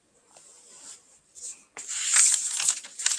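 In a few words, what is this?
rustling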